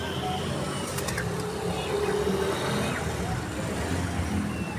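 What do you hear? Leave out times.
Street traffic.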